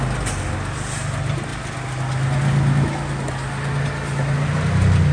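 Diesel engine of a construction machine running steadily, its level rising and falling.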